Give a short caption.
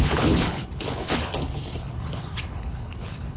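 A sheet of rigid foam insulation board slid off a stack and handled, the foam rubbing and scraping against the other sheets.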